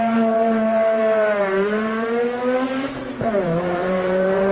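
A modified car's engine revving high and loud, its pitch held fairly steady with a slight dip and rise, then dropping sharply about three and a half seconds in and holding at the lower note.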